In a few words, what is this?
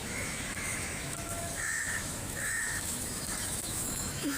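crow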